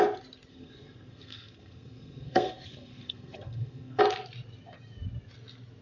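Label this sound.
spatula and wok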